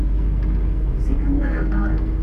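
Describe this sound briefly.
Metro train running on its elevated line, heard from inside the carriage.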